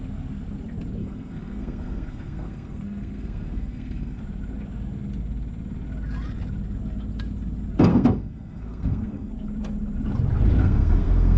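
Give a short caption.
Johnboat's outboard motor running steadily at low speed, a low drone under the moving boat.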